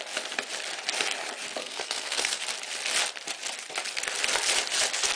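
Brown paper packaging crinkling and rustling with many small crackles as hands work a box out of it.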